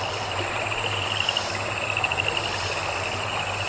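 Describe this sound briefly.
Outdoor summer chorus of calling insects and frogs.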